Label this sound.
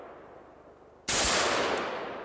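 rifle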